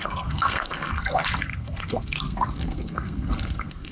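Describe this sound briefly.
Kayak paddle dipping quietly into still water in slow strokes.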